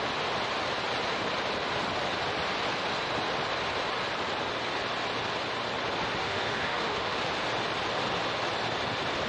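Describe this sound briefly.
Steady, loud wind rush over a motorcycle-mounted action camera's microphone while riding at road speed, with no engine note standing out.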